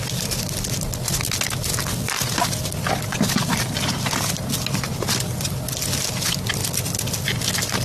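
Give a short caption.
Close handling noise of plastic artificial foliage being set in place on a craft board.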